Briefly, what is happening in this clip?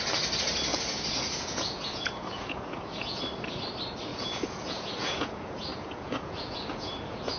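Small birds chirping repeatedly, with a few sharp clicks of chewing close to the microphone.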